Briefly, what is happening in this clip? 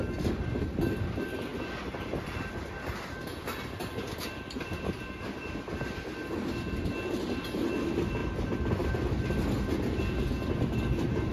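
Loaded rock hopper cars of a freight train rolling past at a grade crossing: a steady heavy rumble with wheels clacking over the rail joints, and a faint thin high tone above it.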